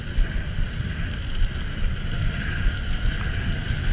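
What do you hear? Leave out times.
Mountain bike being ridden.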